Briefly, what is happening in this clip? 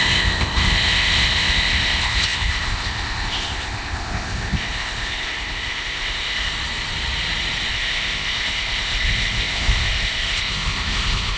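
Go-kart engine running, its pitch slowly falling and rising as the revs change, over a steady low rumble.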